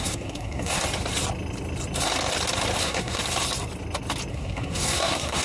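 Paper takeout bag rustling and crinkling in irregular bursts as it is rummaged through, over a steady low hum.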